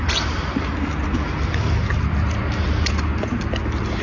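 White-tailed deer eating apple pieces from a hand-held stainless steel bowl: faint, scattered light clicks of its muzzle and chewing against the bowl, over a low steady rumble.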